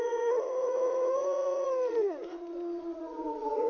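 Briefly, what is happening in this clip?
A pack of wolves howling: several long howls overlap, each gliding up and down in pitch.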